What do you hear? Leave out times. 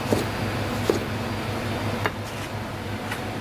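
Kitchen knife cutting a tomato into wedges on a white plastic cutting board.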